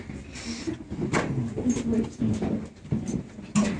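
Classroom noise of children moving about and murmuring softly, with a single sharp knock about one and a half seconds in.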